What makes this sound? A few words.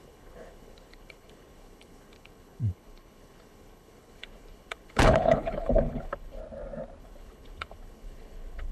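water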